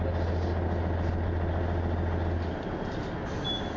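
Diesel railcar's engine heard from inside the passenger cabin as the train pulls slowly along the platform: a steady low drone over running noise that eases off about two and a half seconds in.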